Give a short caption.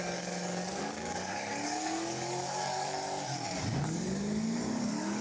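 Car engine revving hard and held at high revs while the rear tyres spin in a burnout, the tyres squealing against the pavement.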